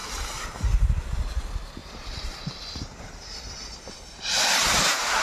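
A 29 mm consumer firework rocket's fuse fizzing faintly, then the rocket launching with a loud rushing whoosh about four and a half seconds in. A sharp bang of its burst in the sky comes right at the end.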